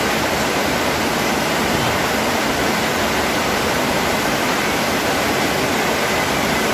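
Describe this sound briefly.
Steady, even hiss of background noise with no distinct events; no clicks from handling the small parts stand out above it.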